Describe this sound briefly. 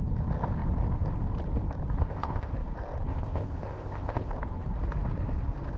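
Magicycle 52V Cruiser fat-tire electric bike riding over a rough dirt trail: a constant rumble of tires on the ground, with many small rattles and knocks as it jolts over the bumps.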